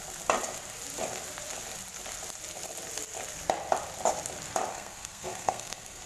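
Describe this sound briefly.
Chopped onions and curry leaves sizzling in hot oil in a metal kadai as a metal spoon stirs them, knocking and scraping against the pan several times.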